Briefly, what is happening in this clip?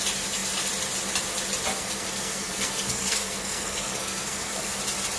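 Meat searing in hot oil in a nonstick frying pan: a steady sizzle, over the steady hum of an induction cooktop.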